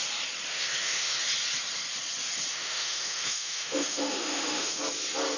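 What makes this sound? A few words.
steam locomotive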